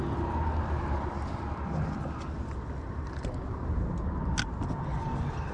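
A steady low rumble, with a single sharp click about four and a half seconds in.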